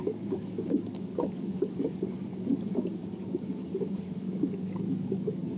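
Spinning reel being cranked to wind in the line, with faint, irregular small clicks and ticks over a low steady hum.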